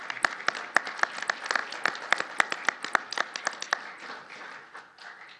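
Audience applauding, with individual hand claps standing out sharply, thinning after about four seconds and dying away just before the end.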